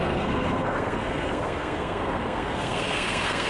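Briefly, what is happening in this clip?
Road noise from riding on a motorcycle in traffic.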